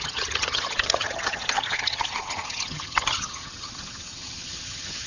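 Ice cubes sliding and clinking in a plastic cup as it is tipped up to drink, a quick run of irregular clicks. From about three seconds in, a steady hiss follows.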